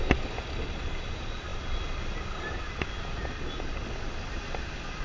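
Dirt bike ridden slowly through traffic: a steady low rumble with wind on the helmet-camera microphone, and sharp clicks about half a second and two and a half seconds in.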